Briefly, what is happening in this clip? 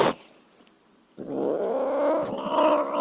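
Cat sounds.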